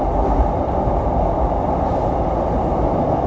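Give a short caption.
Commuter train running at steady speed, heard from inside the car: an even rumble and rolling noise from the wheels on the track, with no announcements or braking.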